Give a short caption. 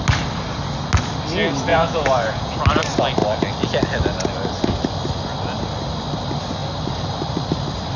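Volleyball being played on sand: a string of sharp slaps as hands and forearms strike the ball, through several rallies.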